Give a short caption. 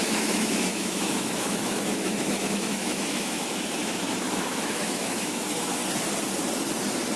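Road traffic passing on wet asphalt: a steady hiss of tyres on the wet road mixed with the engines of passing trucks, cars and motorcycles.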